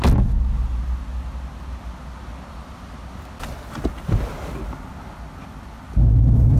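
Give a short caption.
Handling noise from a phone being set up inside a car.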